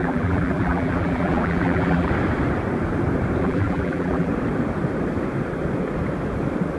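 Ocean surf washing up over the sand, a steady rushing noise with a low rumble underneath.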